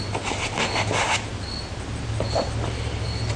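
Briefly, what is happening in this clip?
Light handling noises from a hunting knife and a clamp on a workbench: a few small clicks and taps as the clamp is worked onto the freshly epoxied handle.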